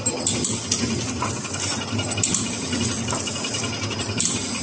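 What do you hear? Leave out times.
Vertical popsicle packing machines running, a steady mechanical clatter with repeated sharp clicks and ticks from the sealing and cutting strokes.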